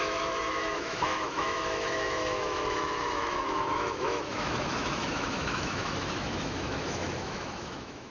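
A train horn sounding a chord in three blasts, the last held about three seconds, over the steady noise of a running train. The train noise goes on after the horn stops and fades out near the end.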